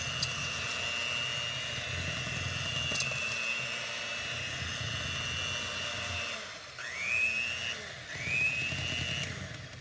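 Electric hand mixer running with a steady high whine as it beats thick brownie batter, with a couple of clicks of the beaters against the plastic bowl. About seven seconds in the motor drops and whines back up twice, then stops near the end.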